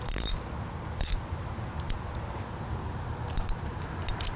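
Ratchet socket wrench clicking in short bursts as a lag bolt through a metal shutter tieback is snugged into stone, followed by a few light metallic clicks and clinks near the end.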